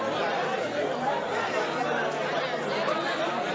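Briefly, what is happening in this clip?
Crowd chatter: many people talking at once in a steady, dense babble with no single voice standing out.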